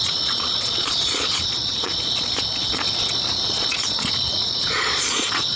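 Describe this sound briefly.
Crickets chirping steadily, with scattered close-up clicks and crunches of people eating: chewing kimchi and clicking chopsticks against dishes.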